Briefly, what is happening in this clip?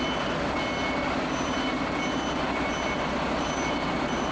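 Fire engine's reversing alarm beeping repeatedly at an even pace over the truck's running engine.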